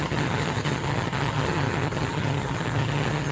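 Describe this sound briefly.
CSX SD60I diesel locomotive, with its 16-cylinder EMD 710 engine, rumbling steadily as it leads a freight train past.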